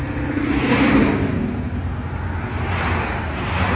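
Road traffic: passing cars, their noise swelling and fading twice, once about a second in and again near the end, over a steady low hum.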